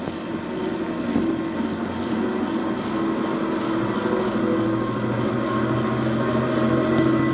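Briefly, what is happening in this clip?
Erweka RS 100 R 100-litre jacketed mixing tank running, its agitator turning in the empty vessel: a steady mechanical hum with several constant tones.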